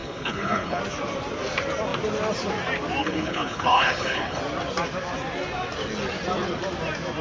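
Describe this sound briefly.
Indistinct chatter of spectators in the stands at a soccer match.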